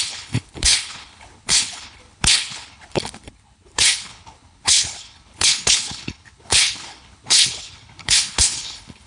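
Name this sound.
whip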